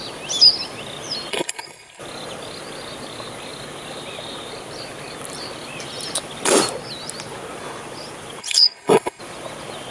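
Fly rod and line swishing through the air once on a cast, sharp and brief about six and a half seconds in, over faint chirping birdsong, with a shorter call near the end.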